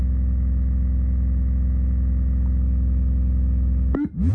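Tube guitar amp played flat out with a 20 Hz test tone from a function generator: a loud, steady low drone through the speaker, stressing the power amp. A little past four seconds the tone gives way to quick upward sweeps in pitch.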